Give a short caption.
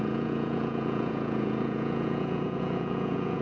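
Pasquali two-wheeled tractor's engine running steadily while driving a Berta flail mower through long grass.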